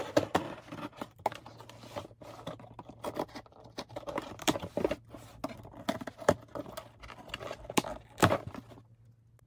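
A cardboard package being opened by hand: irregular scraping, scratching and tearing of tape and cardboard, with sharp clicks, going quiet near the end.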